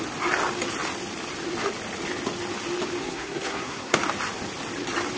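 Diced raw mango frying in plenty of oil in a kadai, a soft steady sizzle. A few times a perforated steel ladle scrapes and stirs against the pan, with one sharp tap near the end.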